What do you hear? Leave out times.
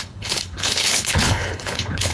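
Plastic wrapper of a Galaxy chocolate bar crinkling in the hands, a string of short, sharp rustles with brief pauses between them.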